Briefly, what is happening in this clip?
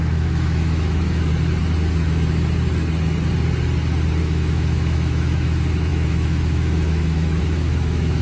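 Twin piston engines and propellers of an Aero Commander L-26B droning steadily in cruise, heard inside the cockpit, with a slow regular throb in the low drone.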